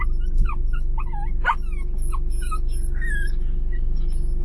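Miniature dachshund puppy whining and yipping in short, high cries again and again, with one sharper, louder yelp about one and a half seconds in. A low steady hum of the car cabin lies underneath.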